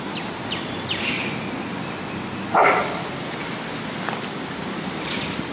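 A dog barks once, a single short bark nearly three seconds in.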